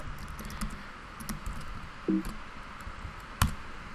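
Computer keyboard typing: scattered light key clicks, with one louder keystroke near the end as the command is entered to run.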